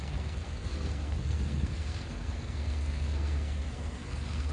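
Wind buffeting the microphone of a camera on a moving bicycle, a steady low rumble with a faint hiss of rolling over paving.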